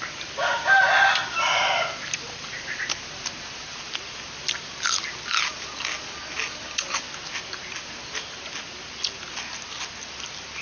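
A rooster crows once, starting about half a second in, in two parts. Then a person chews and crunches a mouthful of salad, with scattered sharp mouth clicks and smacks.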